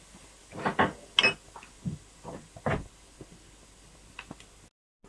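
Cumin seeds frying in hot cooking oil, giving faint scattered crackles and pops, most of them in the first three seconds and fewer after.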